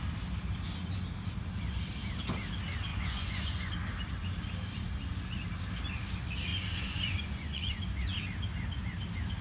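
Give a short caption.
Several wild birds calling and singing: short chirps and quick trills that come and go, over a steady low hum.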